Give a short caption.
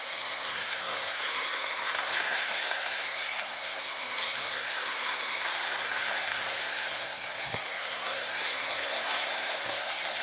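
Lionel O gauge toy freight train running laps on tubular three-rail track: a steady whir and rattle of the motor and the metal wheels on the rails, swelling a little as it circles, over a steady high whine.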